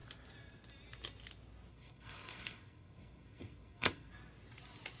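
Trading cards and plastic card holders being handled: a few light clicks, a brief sliding rustle about two and a half seconds in, and a sharper click about four seconds in.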